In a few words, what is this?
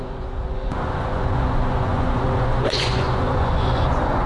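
golf club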